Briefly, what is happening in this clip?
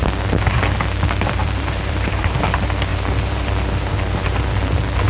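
Hoofbeats of several horses galloping on a dirt trail, a dense clatter heard through the hiss and low hum of an old film soundtrack.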